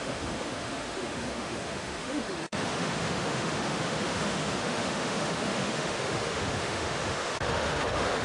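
Steady rushing noise of the flood-swollen Yellowstone River's fast, muddy water at record-high levels. It drops out for an instant about a third of the way in and steps up louder near the end.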